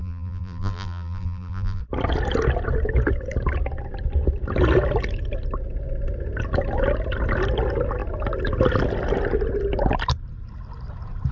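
Water gurgling and sloshing around a camera held underwater, starting suddenly about one and a half seconds in and cutting off sharply about nine and a half seconds in. A low steady rumble runs underneath throughout.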